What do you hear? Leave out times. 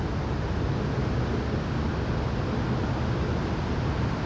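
Steady rain falling, an even hiss.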